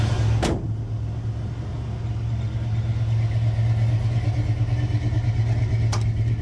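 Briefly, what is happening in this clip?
Ford Bronco's Cleveland V8 idling steadily, with three sharp clicks in between; after the first and last click the sound drops slightly quieter.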